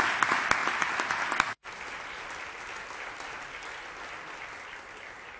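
Audience applauding, many hands clapping. The clapping is loud for about two seconds, cuts out for an instant, then carries on more softly and dies away near the end.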